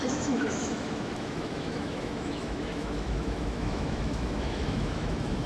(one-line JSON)
{"title": "Berlin Ostbahnhof, platform - Berlin Ostbahnhof, survey point, platform 6", "date": "2008-07-20 14:30:00", "description": "sunday, 20.07.2008, 2:30pm\nstation ambience, microfon on a survey point right on the platform.", "latitude": "52.51", "longitude": "13.44", "altitude": "44", "timezone": "Europe/Berlin"}